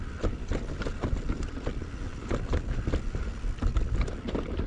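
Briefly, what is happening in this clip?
Mountain bike riding fast downhill over roots and rocks: the tyres rumble on the dirt while the chain, frame and suspension clatter with many sharp knocks.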